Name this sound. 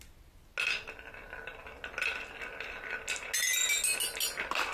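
marble run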